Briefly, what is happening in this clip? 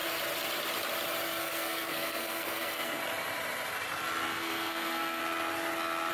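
Combination woodworking machine running steadily, its planer cutterhead spinning while a plank is fed across the planer table.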